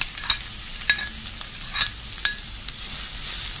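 Sliced onions sizzling as they fry in hot oil in a pan, a steady hiss with a few sharp ticks in the first half and again around two seconds in.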